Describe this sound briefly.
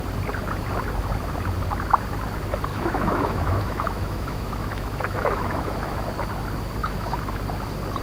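Kayak paddling: paddle blades dipping and splashing in the water in an uneven rhythm, with a few light knocks.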